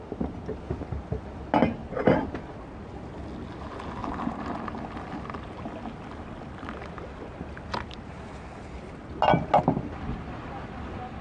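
Hot water poured from a small electric pot into a paper cup of instant soup, a soft splashing trickle about four seconds in. Sharp clinks and knocks from handling the pot come twice about two seconds in and twice more near the end.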